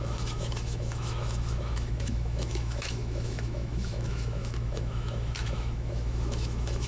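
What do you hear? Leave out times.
Trading cards being flipped through by hand and laid down, with irregular sharp flicks and slides of card stock, over a steady low hum.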